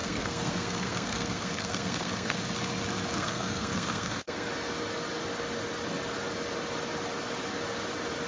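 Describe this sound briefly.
Shop vac running steadily, drawing air up a homemade air-column separator that lifts cracked black walnut shell pieces away from the nut meats. It has a steady whine throughout.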